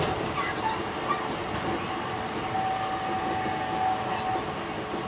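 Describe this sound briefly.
JR East E531 series electric train running at speed, heard from inside the car.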